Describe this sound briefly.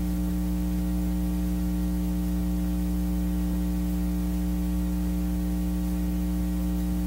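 Steady electrical mains hum: a low drone with a stack of buzzing overtones and faint hiss, never changing. It is noise on the soundtrack of a silent film transfer.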